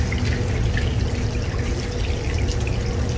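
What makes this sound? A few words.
soil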